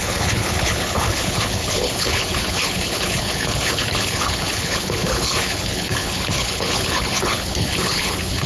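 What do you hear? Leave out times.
Plastic spoon stirring and scraping macaroni and cheese around a nonstick pot, with many small irregular clicks, over a steady low sizzle from ground beef simmering in taco seasoning in a skillet.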